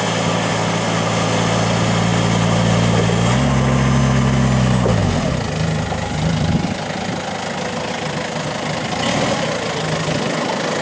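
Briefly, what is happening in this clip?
Diesel engine of a Toyota 8FDJF35 3.5-tonne forklift idling steadily.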